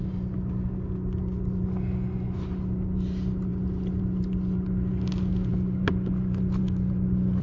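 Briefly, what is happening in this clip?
Knife scraping and cutting as a black sea bass is gutted, with scattered clicks and knocks of handling.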